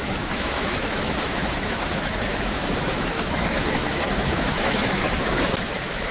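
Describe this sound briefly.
Steady rain falling on wet paving.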